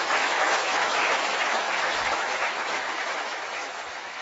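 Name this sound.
audience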